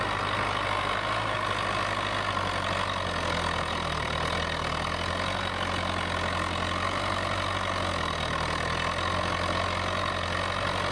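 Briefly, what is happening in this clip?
Belarus MTZ-82 tractor's diesel engine running steadily under load while pulling a plough through frozen ground, its note shifting slightly now and then.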